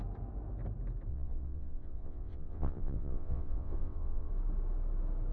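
Car interior noise picked up by a dashcam microphone: a steady low engine and road rumble with scattered light clicks and rattles, and a sharper knock about three seconds in.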